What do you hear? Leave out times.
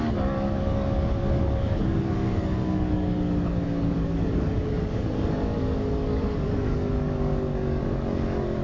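Yamaha R1's inline-four engine idling steadily.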